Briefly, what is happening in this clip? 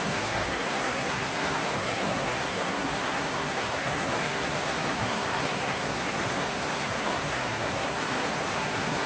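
Steady, even rushing noise with no distinct sounds standing out.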